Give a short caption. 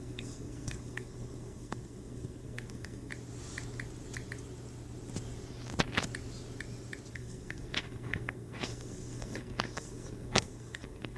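Key-press clicks from a tablet's on-screen keyboard as words are typed, coming in quick irregular runs, with a few louder sharp taps among them, over a steady low hum.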